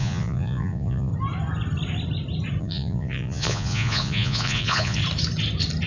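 A small bird chirping in a quick series of short calls. From about three and a half seconds in, a run of sharp clicks and small water splashes as a fish takes the bait and the float is jerked across the surface.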